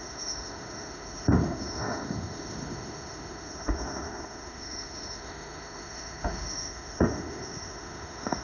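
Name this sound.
fireworks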